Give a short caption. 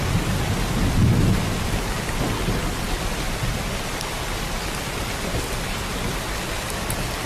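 Steady rain with thunder: an even rain hiss.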